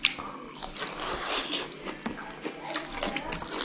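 Close-up mouth sounds of people eating braised pork belly by hand: biting and chewing, with scattered sharp clicks, the loudest about a quarter second in, and a wetter, noisier stretch of chewing a second or so later.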